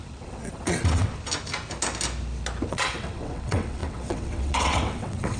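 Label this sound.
cordless drill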